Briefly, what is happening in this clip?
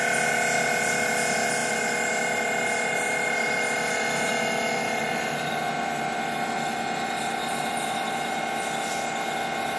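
DI-ACRO No. 6 tube bender running.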